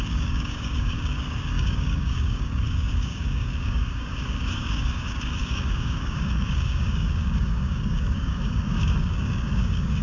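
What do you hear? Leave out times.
Snowmobile engine running while riding along a trail.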